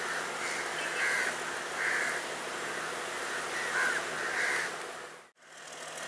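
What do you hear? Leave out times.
Crows cawing repeatedly over the steady rumble and hum of diesel trains.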